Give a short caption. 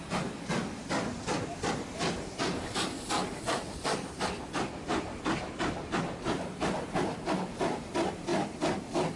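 Steam locomotive chuffing steadily under way.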